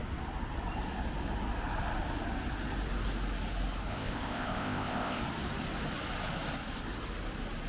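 Steady city street traffic noise, with the hiss of tyres on the wet road and an engine rumble underneath.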